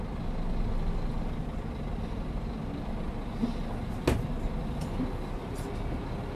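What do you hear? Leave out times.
Scania P360 dump truck's diesel engine running steadily, heard from inside the cab.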